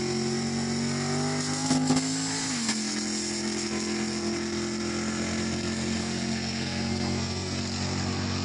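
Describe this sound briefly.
Drag car's engine idling roughly and blipping at the starting line.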